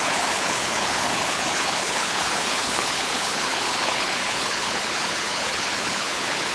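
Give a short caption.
Waterfall rushing steadily, slowly getting quieter.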